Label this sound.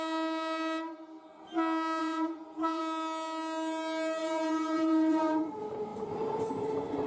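train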